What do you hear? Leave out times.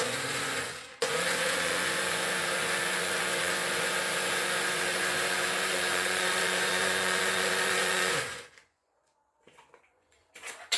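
Small countertop blender running on a jug of fruit and juice.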